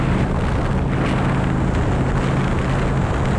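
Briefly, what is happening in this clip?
Harley-Davidson FXDB's V-twin engine running steadily at highway cruising speed, with wind rushing over the microphone.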